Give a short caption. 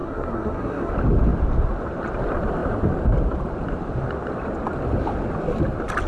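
Water lapping and slapping against the hull of a small drifting boat, with wind buffeting the microphone. A few short knocks or clicks stand out now and then.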